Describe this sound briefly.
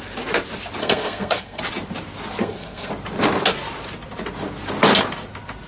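Coats on pegs in a wooden hut being rummaged through: rustling cloth and a shiny plastic coat, with small clicks and knocks.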